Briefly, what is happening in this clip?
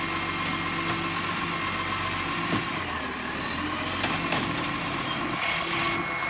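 Garbage truck's engine idling steadily.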